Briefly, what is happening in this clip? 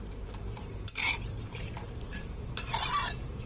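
Metal spatula scraping and clinking against an aluminium wok while stirring sun-dried sticky rice frying in oil: three strokes, the last one longer.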